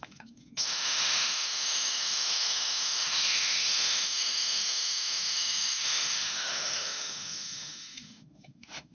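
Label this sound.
angle grinder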